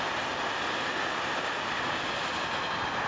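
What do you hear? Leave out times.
A long freight train rolling past, a steady rush of wagon wheels on the rails.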